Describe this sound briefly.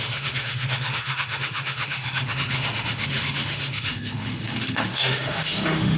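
Rapid rasping strokes as a motorcycle inner tube's rubber is rubbed rough to prepare it for vulcanizing, over a steady low hum.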